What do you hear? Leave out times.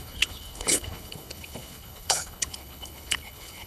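Close-miked chewing and biting of grilled sausage: wet mouth sounds with many short, irregular clicks.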